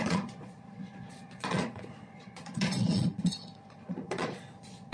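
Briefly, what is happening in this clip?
Pan supports and burner caps clattering and clinking as they are set back, one after another, onto a glass-top gas hob.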